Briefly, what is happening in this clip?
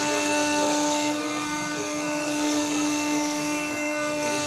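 Hydraulic drive of a home-built firewood processor running steadily with a constant whine.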